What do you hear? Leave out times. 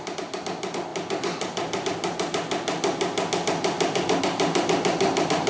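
Fax machine printing.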